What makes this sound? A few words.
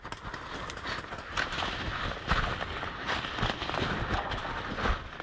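airsoft gun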